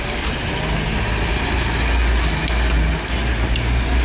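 Low, steady rumble of road traffic, a vehicle engine running nearby, with two faint clicks a little over halfway through.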